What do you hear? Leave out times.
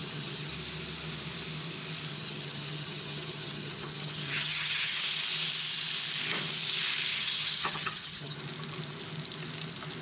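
Butter sizzling as it melts and foams in a frying pan on a gas burner.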